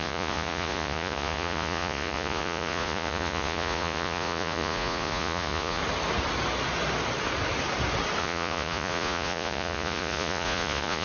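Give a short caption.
Heavy rain falling steadily on the street and roofs, an even, unbroken hiss.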